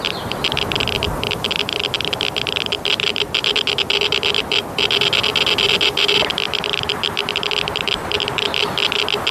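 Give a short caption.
Handheld Geiger counter crackling with rapid, irregular clicks.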